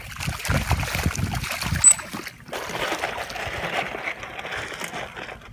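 Water splashing and sloshing as a dolphin thrashes at the surface beside a dock, with a sharp knock about two seconds in, then softer lapping water.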